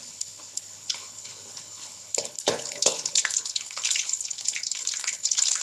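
Whole spices (fennel seeds, bay leaves, cinnamon, cloves, cardamom, star anise) spluttering and crackling in hot sesame oil, stirred with a steel spoon. A few scattered pops at first, then the crackling grows dense and louder from about two seconds in: the tempering is reaching the crackle that tells the cook it is ready for the onions.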